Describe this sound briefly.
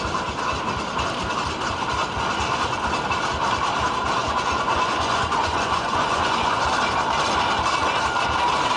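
Early Minneapolis gas tractor engine running under way with a steady, fast clattering beat, growing gradually louder as the machine draws near and passes.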